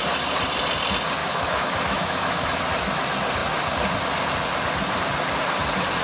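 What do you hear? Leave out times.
Heavy MAN KAT off-road truck's diesel engine running steadily.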